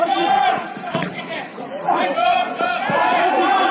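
Football players shouting and calling to one another across the pitch, several raised voices overlapping, with a single sharp knock about a second in.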